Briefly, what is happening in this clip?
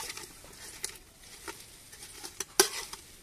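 Utensil stirring and scraping in a cooking pot: irregular clinks and scrapes, a few of them sharp and loud, over a faint steady hiss.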